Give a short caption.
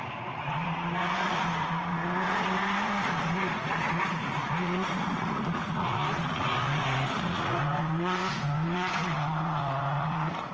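Subaru WRX (VA) rally car's turbocharged flat-four engine driven hard on a special stage.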